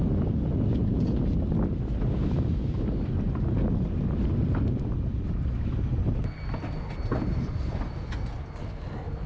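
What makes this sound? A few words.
wind noise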